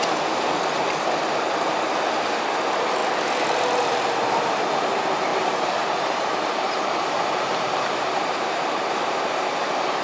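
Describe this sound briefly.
Steady outdoor background rush with a faint high hiss above it and no distinct events.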